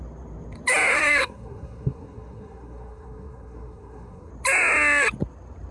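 Two loud, harsh animal calls, each a little over half a second long, about four seconds apart.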